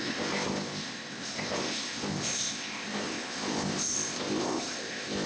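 Stamping power presses running on a factory floor: a steady machine hum with knocks from the press strokes and short hisses of air.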